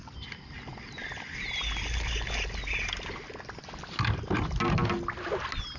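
A canoe paddle being picked up and knocking several times against the canoe's hull, a run of sharp knocks about four to five seconds in.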